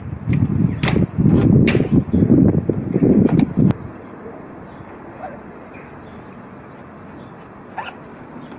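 Folding bicycle being folded: clicks, knocks and rattling from the frame hinge, latches and handlebar stem for about four seconds, then it goes quiet.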